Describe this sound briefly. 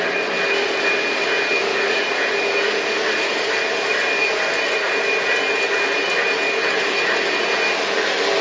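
Lionel O gauge model trains running on three-rail tubular track: a steady, even rumble of metal wheels on the rails and the whir of the locomotive motors, with no break.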